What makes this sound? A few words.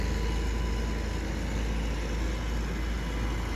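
forage harvester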